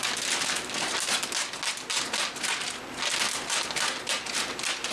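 Clear plastic wrapping being slit and torn open with an obsidian knife: a run of sharp, irregular crackles and snaps.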